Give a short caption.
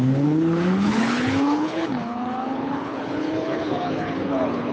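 Audi R8 V10 Plus (5.2-litre V10) and Porsche 991 Turbo S (twin-turbo flat-six) held at steady revs on the drag-strip start line.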